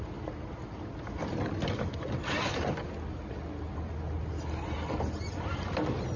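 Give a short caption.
Traxxas TRX-4 Defender RC rock crawler's electric motor and drivetrain whirring steadily as it crawls over rocks, with several sharp knocks of its tyres and chassis against the stones.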